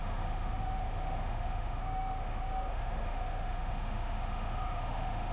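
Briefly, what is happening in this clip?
Steady industrial noise from nearby petrochemical development: a constant low rumble with a steady droning whine above it, loud and unbroken.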